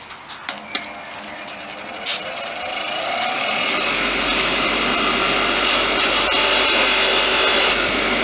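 Bench grinder with a wire brush wheel spinning up with a rising whine, then running steadily. In the last few seconds a rusty steel centre-stand part is pressed against the spinning wire wheel, a harsh scraping as the rust is brushed off.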